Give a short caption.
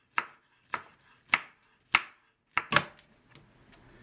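Chef's knife chopping green onion on a wooden cutting board.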